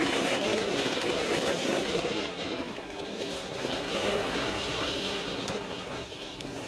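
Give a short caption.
Wind rushing over the microphone of a camera moving fast down a ski run, mixed with the hiss and scrape of edges carving groomed snow.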